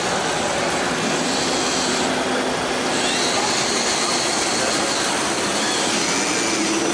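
Radio-controlled Caterpillar crawler bulldozer model driving on sand: a steady electric motor and gear whine, with thin whines that glide up and down in pitch as it changes speed, over a constant hall din.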